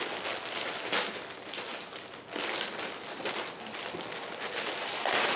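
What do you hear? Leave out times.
Clear plastic packaging bag crinkling and rustling in irregular bursts as it is handled and pulled open.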